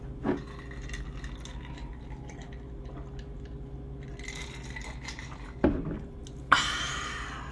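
A person drinking from a glass in small sips and swallows, then a knock about six seconds in as the glass goes down on the table, followed by a sudden, long breathy exhale that fades away.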